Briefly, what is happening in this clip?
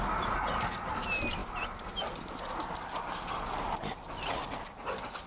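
A beagle and a larger long-haired dog play-fighting, with barks, yips and whimpers coming in irregular bursts throughout.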